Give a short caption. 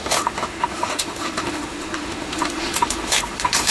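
Cooked crab being broken apart by hand.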